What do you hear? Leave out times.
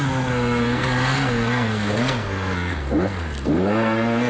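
KTM 150 XC-W two-stroke single-cylinder dirt bike engine under way, revving up and dropping back again and again as the throttle is worked.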